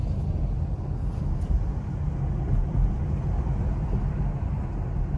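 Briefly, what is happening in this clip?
Steady low rumble of a car's tyres and engine heard from inside the cabin while driving slowly.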